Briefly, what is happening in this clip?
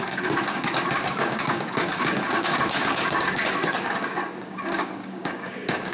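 Speed bag being punched in a fast, continuous rhythm, the bag rattling against its wooden rebound board.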